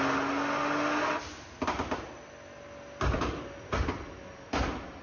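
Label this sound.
car exhaust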